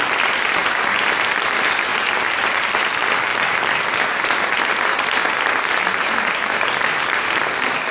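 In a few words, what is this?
applause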